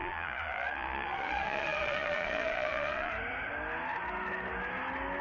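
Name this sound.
drift car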